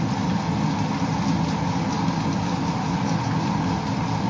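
Steady mechanical hum of a kitchen range-hood extractor fan, with fish fillets frying in oil in a pan.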